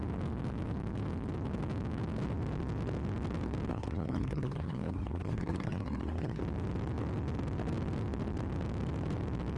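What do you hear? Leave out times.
Steady rumbling drone of an aircraft engine and airflow, heard from inside the cabin, with wind buffeting the microphone. It does not change throughout.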